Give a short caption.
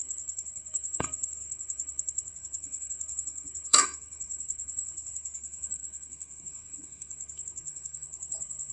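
A steady, high-pitched, rapidly pulsing insect trill.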